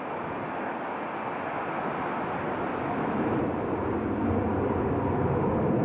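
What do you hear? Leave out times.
Large jet airliner taking off, its engines at takeoff thrust.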